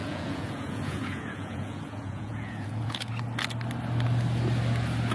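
A passing car's engine hum, getting louder about three and a half seconds in and easing off near the end, over wind on the microphone. A few sharp clicks and rustles about three to three and a half seconds in as a paper item is picked out of fallen leaves by a gloved hand.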